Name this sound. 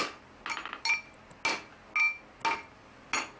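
hammer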